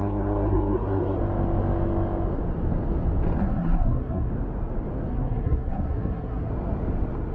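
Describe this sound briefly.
Motorcycle engine pulling away and accelerating.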